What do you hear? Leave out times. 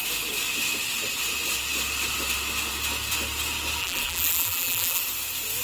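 Sawmill bench circular saw running with a steady high whine, with long stretches of louder hiss as mahogany wood is fed through the blade. A few sharp knocks of wood are heard along the way.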